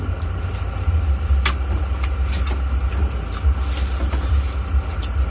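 Metal spoon and fork clicking lightly against a ceramic bowl a handful of times while eating, the clearest click a little under one and a half seconds in, over a steady low rumble.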